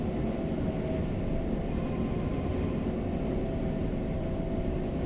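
City bus driving slowly, heard from inside the cabin: a steady rumble of the ride with a faint whine held at one pitch.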